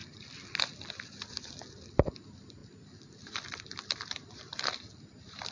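A plastic snack packet stuck in dry soil being tugged and worked loose by hand: scattered crackles and clicks of plastic and crumbling earth, with one sharp knock about one and a half seconds in.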